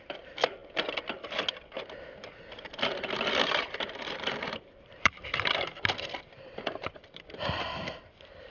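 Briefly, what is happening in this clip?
Mountain bike ridden fast over a rough forest dirt track.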